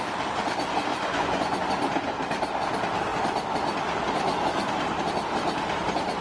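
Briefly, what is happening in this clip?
A WDP-4D diesel locomotive (EMD two-stroke) approaches and passes at speed.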